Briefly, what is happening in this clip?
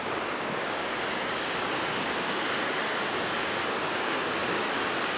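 A few soft footsteps on a dirt trail.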